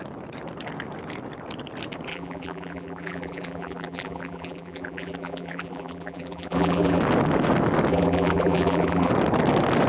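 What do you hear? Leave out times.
Mercury Optimax outboard running a boat at speed, heard under heavy wind buffeting on the microphone and rushing water.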